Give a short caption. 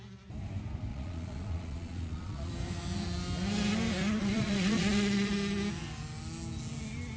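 Small two-stroke engines of KTM 50 SX youth dirt bikes revving up and down as they race past.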